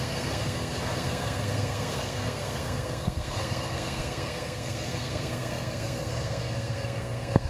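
Tracked combine harvester running steadily while harvesting rice, its engine and threshing machinery making a constant drone. A sharp knock sounds about three seconds in and another near the end.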